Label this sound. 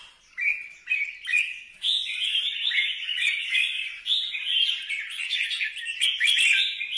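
bulbul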